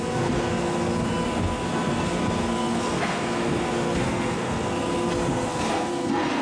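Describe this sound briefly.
Hydraulic press forming stainless steel sink bowls, with its machinery running as a steady hum with several pitches. The hum is broken a few times by sharp metal knocks and clanks.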